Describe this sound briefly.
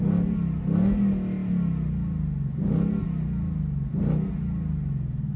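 Ford Mustang GT 5.0 V8 idling.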